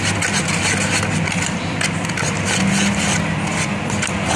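Wooden ice-cream stick stirring slime mix and magnetic powder in a paper cup, scraping and tapping against the cup's sides in quick, irregular clicks.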